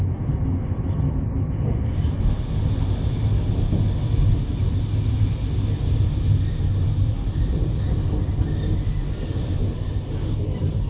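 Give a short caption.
Steady low rumble of a railway passenger carriage rolling along the track, heard from inside the carriage.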